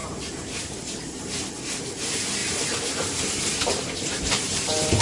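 Handheld shower head spraying water onto a wet Samoyed's thick coat in a bathtub: a steady hiss of spray with a few faint knocks.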